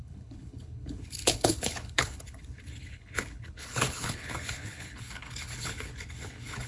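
Paper banknotes and cash envelopes being handled: rustling and crinkling with a few sharp clicks and snaps, starting about a second in.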